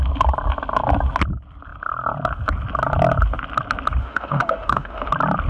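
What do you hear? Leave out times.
Muffled underwater gurgling and bubbling of seawater heard through a camera held below the surface.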